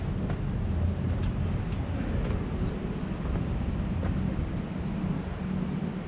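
A motor vehicle engine running steadily, a low hum under an even rushing noise.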